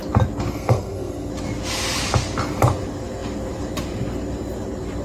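A glass handled under a syrup bottle's pump as vanilla syrup is pumped in: a few light clicks and knocks, the loudest about two and a half seconds in, with a brief soft hiss just before it.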